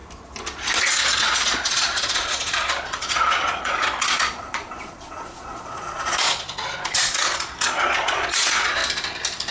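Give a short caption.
Marbles running down a GraviTrax marble run: a continuous rolling rattle along plastic tracks and rails, broken by many sharp clicks and clacks as the balls drop and hit track pieces.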